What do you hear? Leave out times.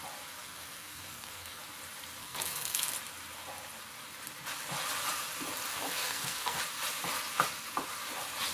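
Green peas, tomato and onion sizzling in oil in a nonstick frying pan while being stirred with a wooden spatula. The sizzle swells and fades in stretches, with light scrapes and taps of the spatula on the pan.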